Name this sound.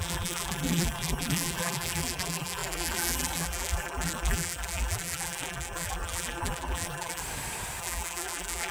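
wind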